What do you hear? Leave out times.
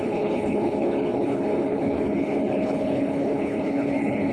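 Steady drone of an engine out of sight.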